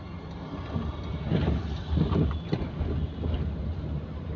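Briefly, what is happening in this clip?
Road and engine noise heard from inside a moving car in town traffic.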